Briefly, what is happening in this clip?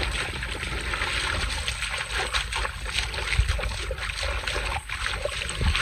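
Shallow muddy water splashing and trickling, with scattered small clicks and occasional low thumps.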